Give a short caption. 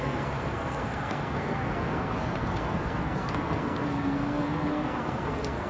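Steady rush of wind and tyre noise from a Zooz electric BMX bike being ridden along a paved path.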